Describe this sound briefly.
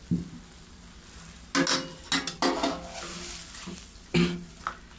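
Stainless-steel tongs clicking and scraping against a karahi while a steamed whole chicken is gripped and lifted out.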